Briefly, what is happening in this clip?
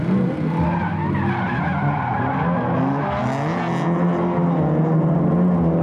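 Several Nissan S-chassis drift cars in a tandem drift, their engines revving up and down over and across each other, with tyres squealing and skidding.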